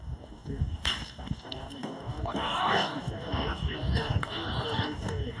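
A single sharp crack of a bat hitting a pitched baseball about half a second in, followed by several spectators shouting and calling out.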